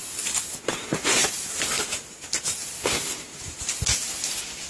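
A climber's hands and rubber-soled climbing shoes scuffing, scraping and tapping on the rock of a boulder problem, with a sharp slap or knock about four seconds in.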